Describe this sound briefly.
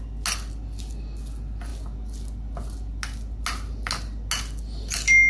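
Metal spoon scraping and clinking against a ceramic bowl as mashed potato, onion and spices are stirred together, in irregular light clicks.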